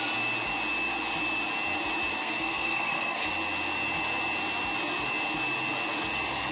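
Electric blender motor running steadily, a constant high whine over a motor hum.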